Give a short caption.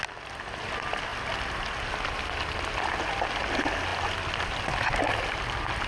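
Steady rain falling on wet pavement and a lake surface.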